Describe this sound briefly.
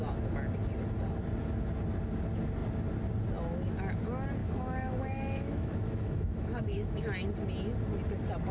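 Steady low road and engine rumble inside a moving car's cabin.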